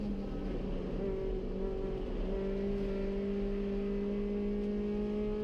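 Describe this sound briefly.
Rover 100 (Metro) race car engine heard from inside the cockpit under hard acceleration.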